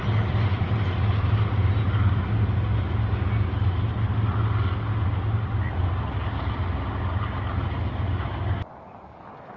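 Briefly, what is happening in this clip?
BNSF freight train's diesel locomotives and cars rumbling past the crossing and slowly fading as they move away.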